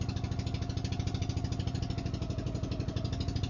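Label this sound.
boat engine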